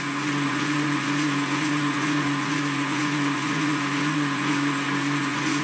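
Electric countertop blender motor running steadily, blending a pale liquid garlic mixture in its glass jug; its hum steps down slightly in pitch just after the start and then holds even.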